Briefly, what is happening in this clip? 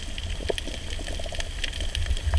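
Underwater ambience picked up through a camera housing: a low rumble of moving water with many scattered sharp clicks and crackles.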